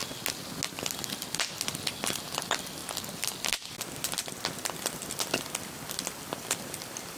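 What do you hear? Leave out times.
Open wood campfire crackling, with irregular sharp pops throughout.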